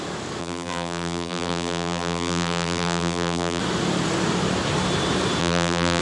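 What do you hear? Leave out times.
Road traffic noise that grows steadily louder.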